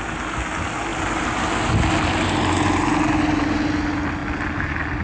Sound effects > Vehicles
car sunny 12
car, engine, vehicle